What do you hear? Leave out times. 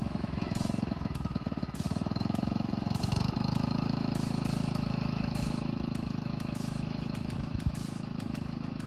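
Small engine of a 10¼-inch gauge rail auto truck running as it trundles along the track, with irregular clicks and clatter from the wheels on the rails.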